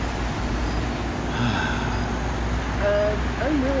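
Steady low rumble of a vehicle, with a brief hummed "mm" from a person about three seconds in and a few soft voice sounds near the end.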